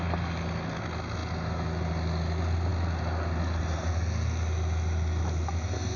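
Diesel engine of a compact excavator running steadily with an even low hum.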